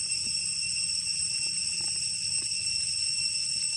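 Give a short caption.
Steady, high-pitched drone of cicadas, with a low rumble underneath.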